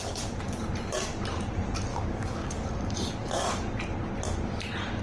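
Eating sounds: a few scattered light clicks and scrapes of a metal spoon against a metal tray, over a steady low hum.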